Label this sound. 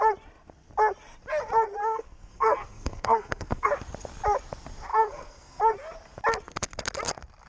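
dog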